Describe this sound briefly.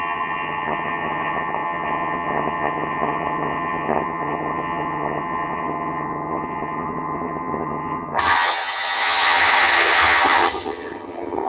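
Estes C6-3 black-powder model rocket motor firing: a long, loud, steady rushing hiss that sounds low and muffled, as if played slowed down with slow-motion footage.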